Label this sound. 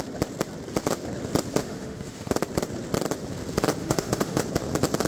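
fireworks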